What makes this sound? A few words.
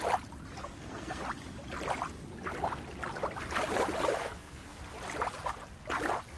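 waves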